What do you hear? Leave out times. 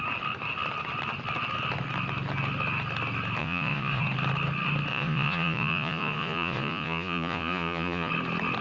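Night rain falling as a fine crackle of drops, under a continuous chorus of frogs: a steady high trill over lower, uneven croaking.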